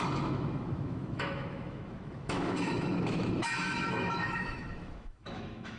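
Hammer blows on a steel support under a ship's hull, each with a metallic ring: about five strikes at irregular intervals, two of them in quick succession near three and a half seconds in.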